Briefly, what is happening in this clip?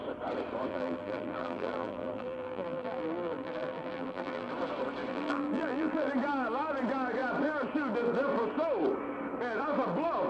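CB radio channel 6 (27.025 MHz AM) through a shortwave receiver's speaker: garbled, warbling voices of distant stations under static, mixed with steady whistling tones from other carriers.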